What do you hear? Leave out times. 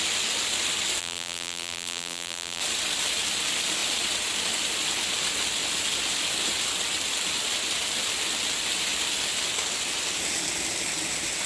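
Heavy rain pouring down steadily, a dense, even hiss.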